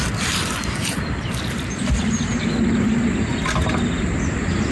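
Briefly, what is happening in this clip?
Hands rubbing spice marinade into a whole raw lamb carcass on a wooden table.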